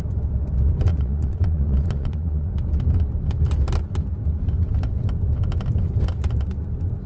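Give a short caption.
Steady low rumble of a car cabin on the road, with scattered light clicks of laptop arrow keys being pressed.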